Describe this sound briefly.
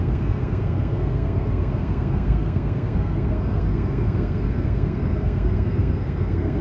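Steady jet airliner cabin noise at cruise altitude: the low, even rumble of the turbofan engines and the air rushing past the fuselage, heard from a seat inside the cabin.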